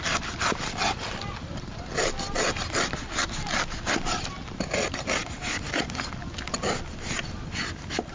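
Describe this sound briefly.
Steel cleaver slicing the knobbly green rind off an unripe jackfruit: quick repeated scraping, rasping strokes through the firm skin and flesh.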